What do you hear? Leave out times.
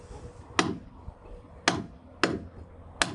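Wooden hammer striking a caulking iron, about twenty sharp, unevenly spaced knocks, driving oakum into a deck seam. This is the hardening-up pass, packing the oakum down hard so the seam stops leaking.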